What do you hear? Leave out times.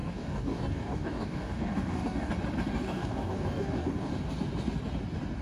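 Covered hopper cars of a BNSF freight grain train rolling past close by: a steady rumble of steel wheels on the rails.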